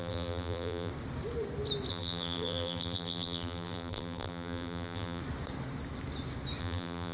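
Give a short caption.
Songbirds singing repeated high phrases over a steady low outdoor rumble.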